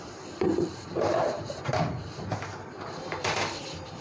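Kitchen utensils and containers being handled beside a small tempering pan on a gas stove: about five short knocks and clinks over three seconds, starting about half a second in.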